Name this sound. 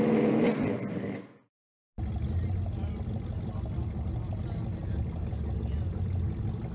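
car engine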